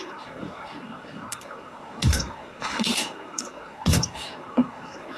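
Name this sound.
desoldering pump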